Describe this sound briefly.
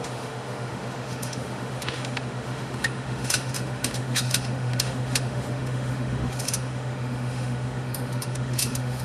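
Metal clinks and clicks from the hardware of a rescue strut and its ratchet strap as it is set up.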